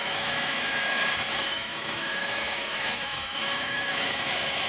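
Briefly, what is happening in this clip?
Rotary polisher with a wool pad running on a car's paint, buffing out swirl marks.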